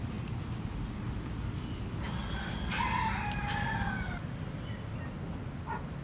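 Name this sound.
rooster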